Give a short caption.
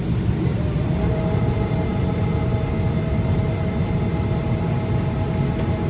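Steady low rumble of engine and airflow noise inside the cabin of a Boeing 777-200ER climbing after takeoff.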